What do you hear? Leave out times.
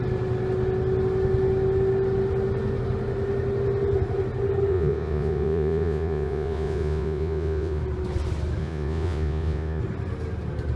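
Onboard a 1999 New Flyer D40LF bus under way, its Detroit Diesel Series 50 engine and Allison transmission drivetrain drone with a strong steady whine.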